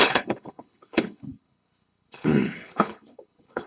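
A man's short wordless vocal sound about two and a half seconds in, with a couple of light clicks around it.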